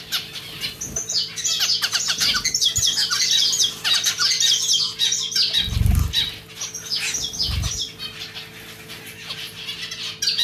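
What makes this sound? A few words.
finch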